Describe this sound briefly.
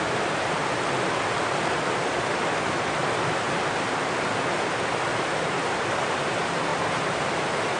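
Shallow mountain stream rushing over rocks in small rapids: a steady, even rush of water with no change in level.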